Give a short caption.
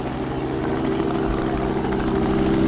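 Robinson R44 helicopter running, its piston engine and rotor heard.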